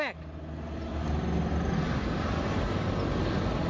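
Road traffic: a motor vehicle driving by, its engine and tyre noise swelling over the first second or so and staying loud.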